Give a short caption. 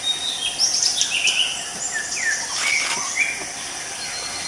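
Forest ambience.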